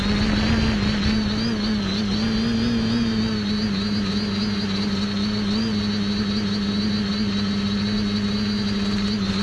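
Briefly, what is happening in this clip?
X550AIOP quadcopter's motors and propellers humming steadily, heard from a camera mounted on the craft.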